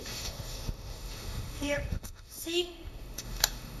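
Brief indistinct voices over a steady low hum inside a small room, with one sharp click about three and a half seconds in.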